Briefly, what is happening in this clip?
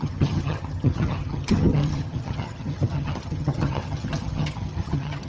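A horse's hooves striking the ground as it is worked: an uneven series of dull thuds.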